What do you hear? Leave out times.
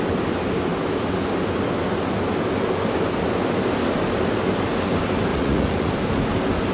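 Atlantic Ocean surf breaking on a sandy beach, a steady wash of waves, with wind gusting on the microphone.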